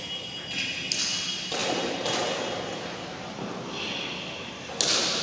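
A few knocks in a large, echoing hall: two about two seconds in and a louder, sharper one about five seconds in that rings on briefly, over faint room noise.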